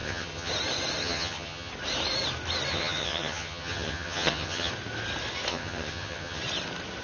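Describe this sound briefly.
Small electric RC off-road truck driving: a steady high whine from its motor and gears over scratchy crunching of its tyres on dirt and gravel.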